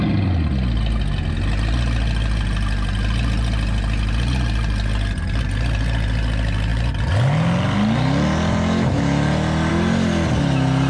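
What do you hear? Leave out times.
A drag car's engine accelerating hard down the strip, its pitch climbing and dropping at each gear change.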